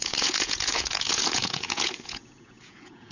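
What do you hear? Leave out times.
Foil wrapper of a trading card pack being torn open and crinkled in the hands, in two spells of dense crackling with a short pause between them.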